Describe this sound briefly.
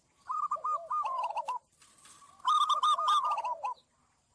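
Zebra doves (perkutut) singing.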